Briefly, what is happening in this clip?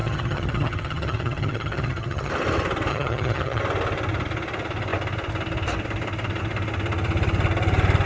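John Deere 5310 tractor's three-cylinder diesel engine running steadily while pulling a reversible mould-board plough through dry soil.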